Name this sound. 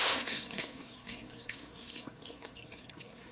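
water tap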